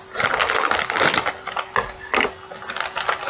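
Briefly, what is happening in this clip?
Puffed-up, rock-hard chip bag of Taro Net seaweed-flavoured taro chips crinkling and crackling as it is handled and pulled open, in a run of irregular sharp crackles.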